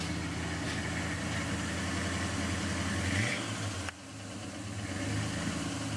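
Engine of an old square-body GMC pickup idling steadily, with a brief rise in engine speed about three seconds in.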